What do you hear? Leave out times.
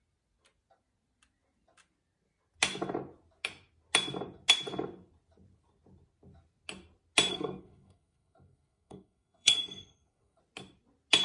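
Small hammer striking a metal cylinder used as a stake.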